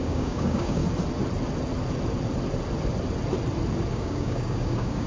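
Steady low rumbling background noise with no distinct events, cutting off abruptly near the end.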